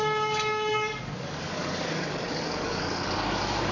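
A vehicle horn sounds once in a steady held blast of about a second and a half, a warning at a near-collision between a pickup and a semi-truck. It is followed by the loud running noise of the Scania semi-truck's engine and tyres as it passes close by.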